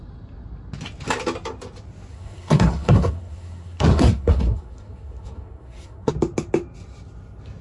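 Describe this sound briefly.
Scattered sharp plastic clicks and knocks as a Makita cordless stick vacuum and its clear cyclone dust cup are handled over a lidded trash bin, with the vacuum's motor off.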